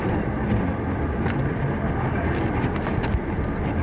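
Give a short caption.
Busy city-street traffic: car and minibus engines running and passing in a steady low rumble of road noise.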